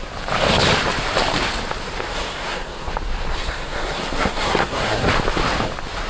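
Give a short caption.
Heavy canvas of a Polish lavvu rustling and swishing as it is shaken out and draped over a wooden pole frame.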